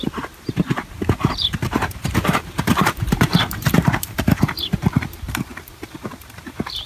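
A horse's hooves trotting on sand arena footing, a steady rhythm of soft thuds. The beats are loudest from about two and a half to four seconds in, as the horse goes by close.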